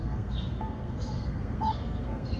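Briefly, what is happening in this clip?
Accessible pedestrian signal at a crosswalk sounding its locator tone.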